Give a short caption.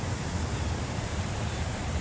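Steady rushing of water pouring over a small waterfall, an even hiss and rumble with no distinct events.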